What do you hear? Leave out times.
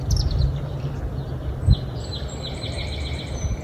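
Outdoor nature ambience: rapid high chirping trills come and go over a low steady rumble, with a couple of soft low thumps.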